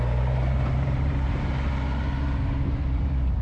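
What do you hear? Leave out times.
A motor vehicle's engine running and growing louder.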